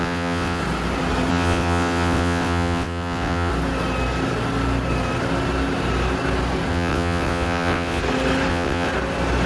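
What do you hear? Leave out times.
Volvo crawler excavator's diesel engine running steadily under work as it loads a dump truck.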